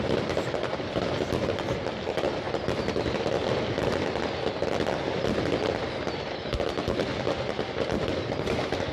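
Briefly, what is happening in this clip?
New Year's Eve fireworks going off all over a town: aerial shells and rockets bursting in a continuous, dense barrage of bangs and crackles with no pause.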